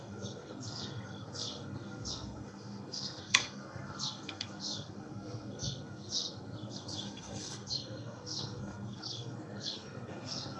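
A small bird chirping over and over in short high notes, about two a second, over a faint steady background hum; a single sharp click about three and a half seconds in.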